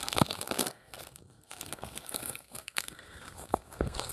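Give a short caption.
Packaging wrapper around a rolled diamond-painting canvas being crinkled and pulled open by hand.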